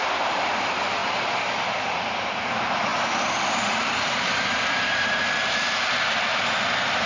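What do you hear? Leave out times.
Boeing 737-800's CFM56-7B jet engines spooling up for the takeoff roll.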